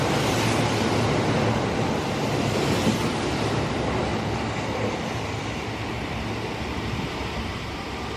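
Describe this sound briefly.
Kintetsu 22600 series limited-express train passing through a station at speed without stopping.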